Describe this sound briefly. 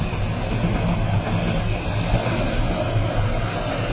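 A manned multirotor drone's propellers hum steadily as it hovers low.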